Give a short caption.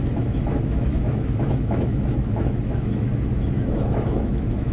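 Diesel train running along the track: a steady low rumble of the engine and wheels.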